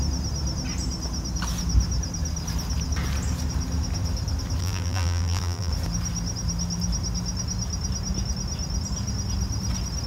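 Insects trilling steadily outdoors, a high, fast-pulsing tone, over a low rumble of wind and handling, with a single knock about two seconds in.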